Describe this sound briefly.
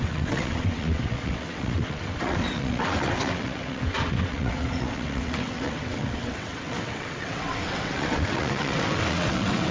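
Volvo side-loader garbage truck collecting wheelie bins.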